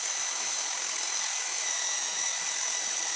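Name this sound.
wood lathe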